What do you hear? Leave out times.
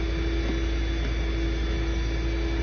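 Rollback tow truck's engine idling: a steady low rumble with a constant hum.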